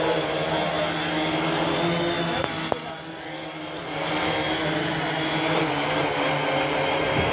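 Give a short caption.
Small quadcopter drone's propellers buzzing steadily as it hovers low, the pitch wavering slightly.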